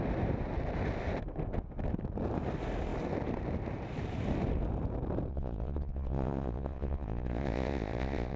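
Wind buffeting the microphone of a paraglider's harness-mounted action camera in flight: a loud, continuous rushing that surges and eases, with a brief lull about a second in.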